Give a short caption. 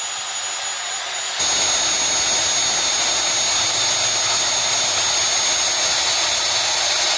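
Heavy electric drill running under load, boring bolt holes through the vehicle's steel chassis frame for the bumper's size 16 mounting bolts: a steady grinding noise with a thin high motor whine.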